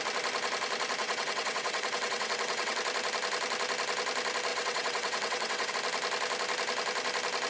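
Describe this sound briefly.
SWF multi-needle embroidery machine stitching lettering on a baseball cap held in a cap frame. After a quieter start with a short high beep and a few clicks.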